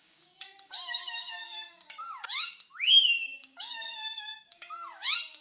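Indian ringneck parakeet calling: held, wavering nasal notes, each followed by a whistle that dips down and swoops back up. The pattern comes twice, and the upward swoops are the loudest.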